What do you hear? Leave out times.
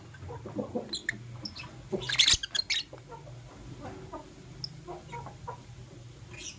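Lovebirds chirping and chattering in shrill, rapid bursts.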